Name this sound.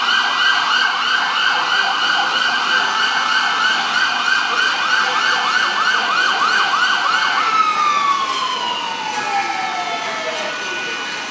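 siren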